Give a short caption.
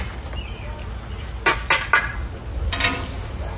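Metal grill tongs clicking and clinking against the grill grate and metal trays as vegetables are moved onto the grill: scattered sharp clicks.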